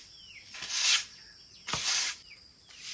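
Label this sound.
hand tool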